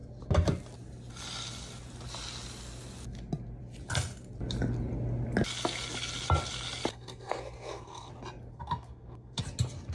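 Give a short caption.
Kitchen cooking sounds: a knife chopping red chilli peppers on a wooden cutting board in a run of sharp knocks, clinks of glass bowls and utensils as shrimp are coated in spice, and the hiss of frying oil later on.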